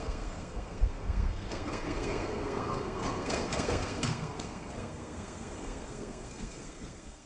Die Wuppertaler Schwebebahn (offizieller Name Einschienige Hängebahn System Eugen Langen) ist ein um 1900 von MAN konstruiertes und erbautes, 1901 freigegebenes und bis heute in Betrieb stehendes Nahverkehrssystem im Stadtbereich von Wuppertal. Das System war ursprünglich auch für viele andere Städte geplant, so existierten beispielsweise Pläne für Schwebebahnen in Hamburg, Berlin, London und den deutschen Kolonialgebieten.